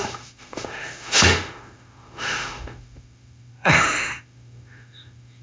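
Four or five short breathy huffs, the loudest and sharpest about four seconds in.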